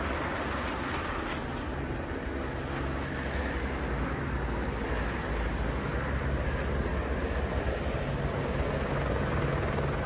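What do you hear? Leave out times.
Firefighting helicopter flying nearby.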